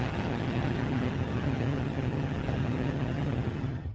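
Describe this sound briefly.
Single-engine propeller aerobatic aircraft's engine and propeller running at steady power.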